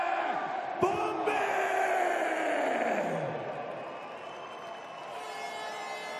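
Ring announcer's long drawn-out shout, held on one note through the arena PA over the crowd, breaking off about a second in; the sound then sinks in pitch and fades into crowd noise.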